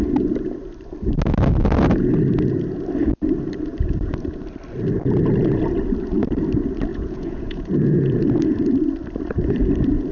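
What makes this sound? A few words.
underwater water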